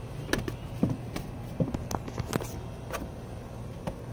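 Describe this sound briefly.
Worn soccer ball being tapped and rolled with sneakers on a wooden deck.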